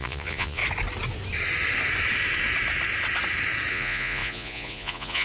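Vultures squabbling over a carcass: one long hiss of about three seconds starting about one and a half seconds in, with scattered short scratchy clicks around it.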